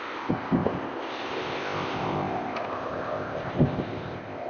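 Classic Pontiac sedan driving past: a low engine hum and tyre rush that swell as it goes by and then ease off, with two short knocks about half a second in.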